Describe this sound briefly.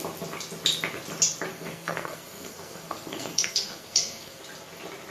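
A malpua of batter frying in hot oil in a kadai: a quiet sizzle with a handful of sharp pops and crackles scattered through it.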